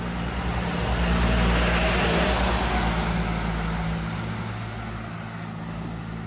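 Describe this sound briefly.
Road vehicles passing close by on a street, each one swelling and fading with engine hum and tyre noise.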